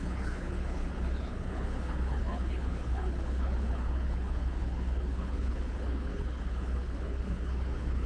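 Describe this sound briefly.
Busy city street.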